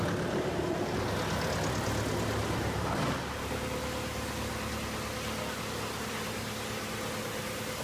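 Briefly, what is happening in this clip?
YBX218 wood chipper running loud and steady with a low machine hum, chewing a log fed in on its infeed conveyor.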